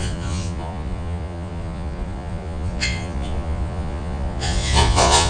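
A metal spoon clinking and scraping against a white ceramic serving dish as food is spooned in: a few light scrapes near the start, a sharp clink about two and a half seconds in, and a quick run of clinks near the end.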